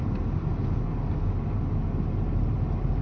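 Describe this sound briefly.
A car driving on a paved road, heard from inside the cabin: a steady low rumble of engine and tyres.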